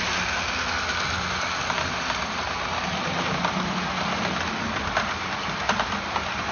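Model train running past along the layout track, a steady low hum with a few light clicks about halfway through as the coaches go by.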